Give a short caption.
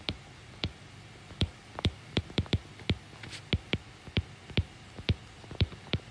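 A stylus tip tapping and clicking on a tablet's glass screen during handwriting.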